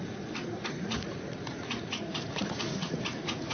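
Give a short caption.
Kitchen knife scraping and cutting into a coconut's husk in quick, repeated scratchy clicks.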